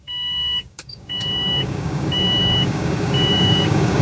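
Subaru Impreza WRX STI engine started with a turbo-back exhaust, heard inside the closed cabin: a dash chime, a click, then the engine catches about a second in and runs steadily. A warning chime beeps about once a second over the running engine.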